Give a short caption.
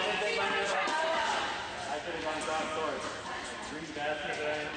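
Tennis balls struck by rackets and bouncing on an indoor hard court, the sharp hits echoing in the large hall, over players' voices.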